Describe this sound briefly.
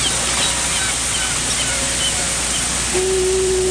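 Many quick, high bird chirps over a steady rushing hiss of wind or water.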